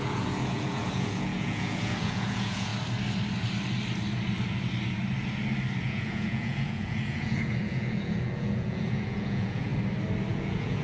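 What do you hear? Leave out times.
Street stock race cars' engines running laps on a dirt oval, over a steady low hum.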